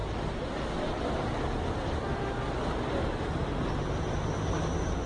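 Floodwater rushing steadily, with the low hum of car engines as cars drive through the flooded road.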